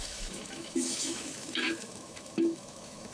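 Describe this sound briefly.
Wild mushrooms sizzling in oil in a wide metal pan.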